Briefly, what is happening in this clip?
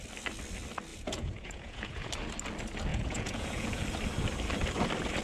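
Trek Remedy 8 full-suspension mountain bike riding over rocky trail: tyres rolling over rock, with frequent knocks and rattles from the bike. Wind rumbles on the chin-mounted helmet camera's microphone.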